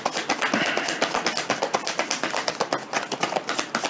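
A deck of tarot cards being shuffled by hand: a rapid run of light card clicks, about ten a second, trailing off near the end.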